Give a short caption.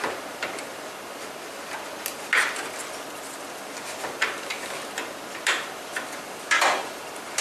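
Irregular light clicks and taps of plastic PC power-cable connectors and cables being handled and pushed into a motherboard socket.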